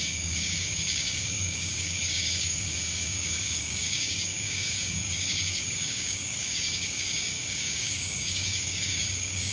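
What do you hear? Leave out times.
Night chorus of singing insects, which the uploader takes for cicadas.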